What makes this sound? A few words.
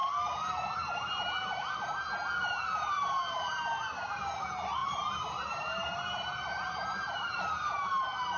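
siren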